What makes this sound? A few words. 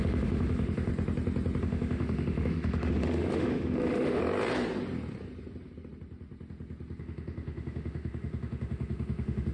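motorcycle engine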